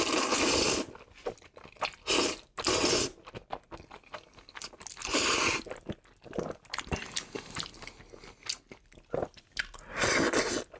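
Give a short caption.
Close-miked eating of black-bean-sauce noodles and a fried cutlet: chewing and crunching.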